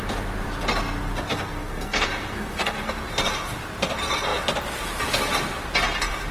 Ive recorded three workers breaking stiffed snow and ice in the walkway. You can here trams from afar and purr of pigeons. Cars almost don drive. Yesterday I had a walk in Karlov neighbourhood and below the Vyšehrad. The snow calamity caused, that there are almost not cars in the streets. And so the town got quiet beautifully and we can walk in the middle of the streets like the kings.
Prague, Czech Republic